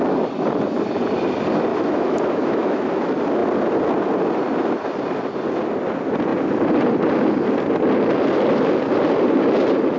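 Jet engines of a Boeing 737-8 MAX (CFM LEAP-1B turbofans) running on the runway: a loud, steady rumble that grows slightly louder in the second half.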